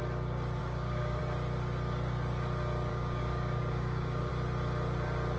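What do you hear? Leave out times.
Log splitter's engine running steadily at constant speed.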